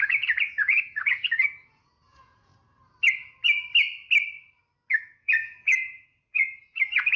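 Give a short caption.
Yellow-vented bulbul singing.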